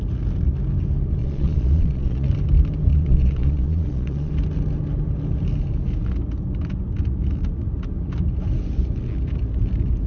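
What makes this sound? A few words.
car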